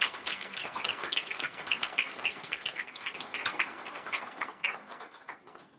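Audience applauding, a room full of people clapping, thinning out and fading near the end.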